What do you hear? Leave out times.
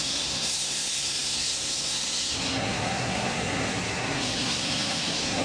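Air hissing steadily over a low machine hum with a faint steady tone.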